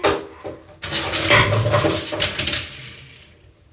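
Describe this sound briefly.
Handling noise of long box braids being twisted and wound into a bun on top of the head.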